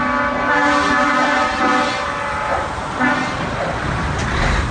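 A truck's air horn blows one long blast and then, about three seconds in, a short second blast, over the running engines of approaching trucks.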